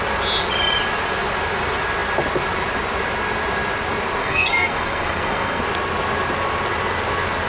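Steady buzzing of a mass of honeybees, Saskatraz bees, flying around an open hive just after being moved into new boxes, with a few short faint high chirps.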